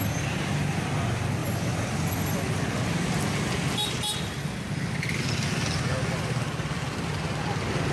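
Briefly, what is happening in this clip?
Light street traffic, mostly motorbikes and scooters, running past, with a low rumble throughout and a few short horn toots.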